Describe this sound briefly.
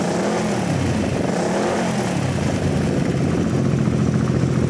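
Kasinski Mirage 250's V-twin engine running at a steady idle, hooked to vacuum gauges while its two carburetors are balanced.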